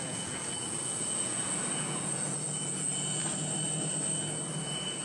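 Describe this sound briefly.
Steady high-pitched whine over a low hum and rumble from airliner ground machinery, heard from the jet bridge beside the aircraft.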